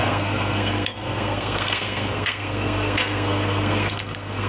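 Pouch packing machine running: the vibratory feeders of its two-head weigher keep up a steady low hum while the product is weighed. Sharp clicks and knocks come at uneven intervals, about six of them.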